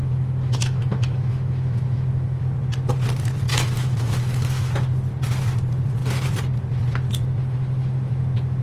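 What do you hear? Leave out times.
Hands crumbling, squeezing and pressing damp soap shavings mixed with oatmeal on a tabletop into a bar: scattered soft scratchy rustles and small clicks, over a steady low hum.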